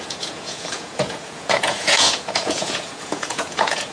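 Sliding paper trimmer cutting a strip of paper: a short, sharp scrape of the blade about two seconds in, with smaller taps and rustles of the paper being handled around it.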